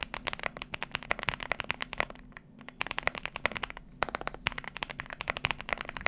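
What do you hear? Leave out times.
Fast continuous typing on a Wuque Studio Promise87 custom mechanical keyboard, built with stock-lubed WS Aurora Clear switches, lubed WS Aurora stabilizers, a PC plate, PORON foam and WS GR PBT keycaps: a dense stream of keystroke clacks with a bubbly sound, pausing briefly a few times.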